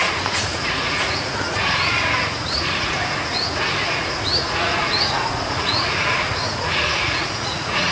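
A bird repeating a short rising chirp about once every second, starting about one and a half seconds in, over a steady hiss of outdoor background noise.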